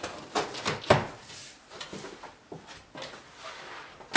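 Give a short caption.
Large cardboard shipping box being opened by hand: flaps rubbing and scraping, with several sharp cardboard snaps and knocks as the flaps are pulled up and folded back.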